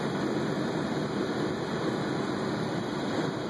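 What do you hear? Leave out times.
Helicopter in flight, heard from on board: a loud, steady drone of engine and rotor that does not change.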